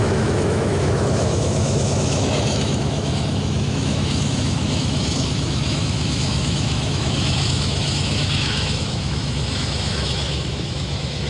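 Union Pacific diesel locomotives of a freight train passing close, a loud, steady low engine rumble mixed with the noise of wheels on the rails. It cuts off suddenly near the end.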